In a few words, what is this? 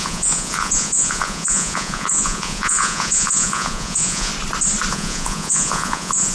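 animal chirps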